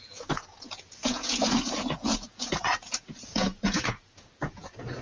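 Loose computer RAM sticks clattering in an amber plastic tub as they are dropped in and moved about by hand, making a run of irregular clicks and rattles. The loudest knocks come about one and a half seconds in and near four seconds in.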